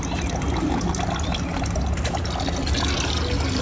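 Water trickling steadily from a drainpipe into an open gutter of stagnant water, over a low steady rumble.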